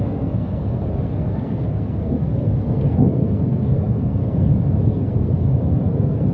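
Steady low rumbling of wind buffeting the microphone, with no clear tone or rhythm in it.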